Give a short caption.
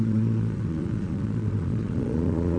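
A car driving, engine and road noise steady.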